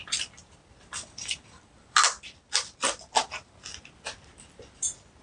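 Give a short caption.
Close-up eating sounds of a person biting and chewing spicy green onion kimchi (pa-kimchi).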